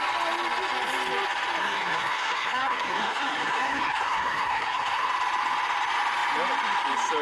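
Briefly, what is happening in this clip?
Electric drive of an observatory telescope mount running steadily as it slews the telescope round: a continuous mechanical hum with a steady high tone. Children's voices chatter faintly underneath.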